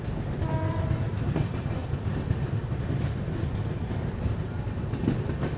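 Passenger train rolling slowly into a station: a steady low rumble from the wheels and running gear, with scattered clicks over the rail joints. A brief tone sounds about half a second in.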